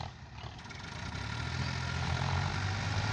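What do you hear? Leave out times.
Diesel tractor engines of a Massey Ferguson 260 and a Belarus, hitched in tandem, working hard under heavy load to pull a trolley loaded with sugarcane.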